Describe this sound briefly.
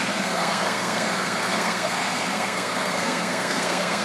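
Steady rush of falling and churning water from an indoor koi pond's waterfall and jet return, with a few faint ticks now and then.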